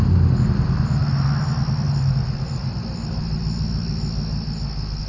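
Crickets chirping steadily, with a higher pulse about twice a second, over the low rumble of a pickup truck fading away into the distance.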